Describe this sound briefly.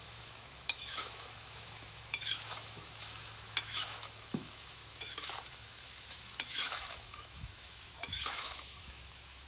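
Metal spatula stirring and scraping salted chicken pieces around a wok, the meat sizzling.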